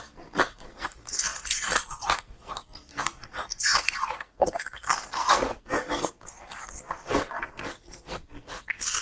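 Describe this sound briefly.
Close-miked crunching as frosty ice cubes are bitten and chewed, with crisp, irregular crunches following one another throughout.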